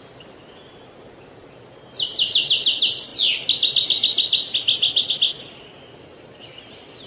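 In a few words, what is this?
goldfinch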